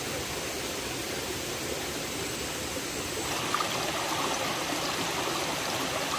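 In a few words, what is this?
stream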